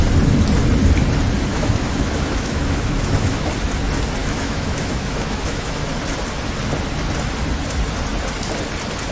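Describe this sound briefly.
Steady rain falling.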